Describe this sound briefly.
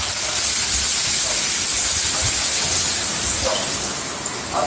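Steady airy hiss from a running ceiling fan.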